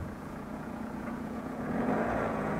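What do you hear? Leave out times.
Mahindra Alturas G4's 2.2-litre four-cylinder diesel engine pulling the SUV over a dirt mound as it drives past, with tyres working through loose dirt.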